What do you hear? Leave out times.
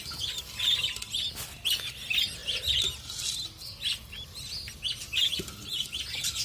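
A colony of budgerigars chirping and chattering continuously: many rapid, short, high calls overlapping one another.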